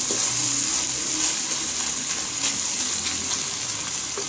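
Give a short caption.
Minced beef and kachnar (bauhinia) buds sizzling in hot oil while being stirred and turned with a wooden spoon in an aluminium pan: a steady frying hiss with a few short knocks of the spoon against the pan.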